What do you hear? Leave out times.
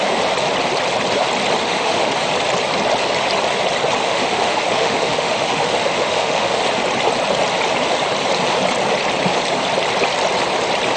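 Shallow snowmelt stream flowing over and around rocks: a steady, even rush and babble of water.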